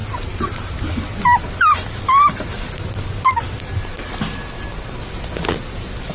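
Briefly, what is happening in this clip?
A 46-day-old Shiba Inu puppy whimpering.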